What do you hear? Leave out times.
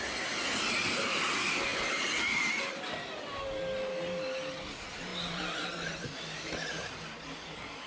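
Radio-controlled race cars running around the track, their motors whining up and down in pitch with a hiss of tyres, the sound swelling and easing as the cars pass.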